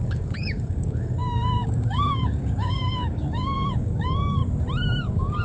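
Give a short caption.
Baby monkeys calling.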